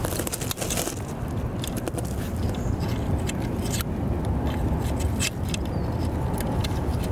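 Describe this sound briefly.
A steady low rumble throughout, with frequent clicks and scrapes as the switch machine's electric motor is handled and shifted in its metal housing.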